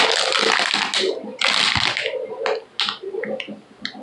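Crinkly plastic lollipop bag crackling as it is handled: a dense run of sharp, irregular crackles for about two seconds, thinning to a few scattered crackles after.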